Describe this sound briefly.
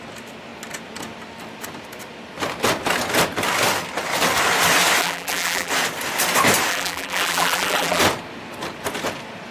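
Clicking and metallic rattling come in several bouts as the emergency release lock is worked with its key.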